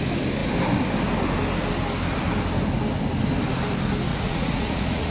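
Rough storm surf breaking and washing up over a pebble beach in a steady, unbroken rush, with wind on the microphone.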